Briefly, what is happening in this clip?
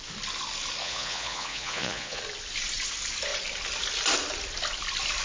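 Water from a spray tap running over a stainless steel bowl as it is washed in a sink.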